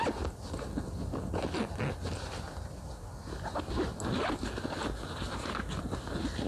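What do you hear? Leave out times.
Backpack zip pulled in several short, irregular runs, with fabric rustling as gear is pushed into the bag.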